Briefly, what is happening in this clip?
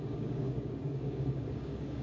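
Steady cabin noise inside an Embraer 190 airliner taxiing on the ground: its twin General Electric CF34 turbofans running at low taxi power, giving an even low hum and rush with no change in pitch.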